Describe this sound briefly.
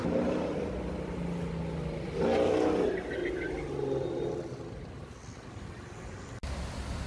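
Supercar engines being revved and driven.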